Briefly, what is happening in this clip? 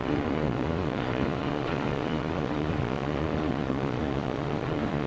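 Steady distant harbour and city din, an even hiss of traffic and boat engines with a faint low hum and no single event standing out.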